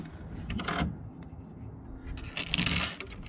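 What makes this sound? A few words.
door hasp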